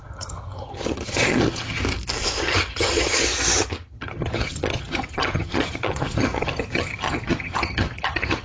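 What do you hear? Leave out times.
Close-miked crunching and chewing of a Cheetos-crusted corn dog, its crushed-Cheetos coating crackling in the mouth. A few louder crunches stand out among steady chewing.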